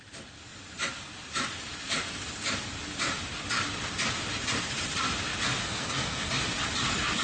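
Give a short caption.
Norfolk & Western 611, a J-class 4-8-4 steam locomotive, working under steam: regular exhaust chuffs over a steady steam hiss.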